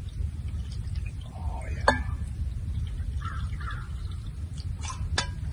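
A few sharp metal clinks from a Stanley vacuum bottle and its steel cup being handled while a hot drink is poured, over a low steady rumble.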